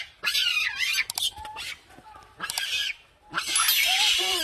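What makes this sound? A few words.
monkey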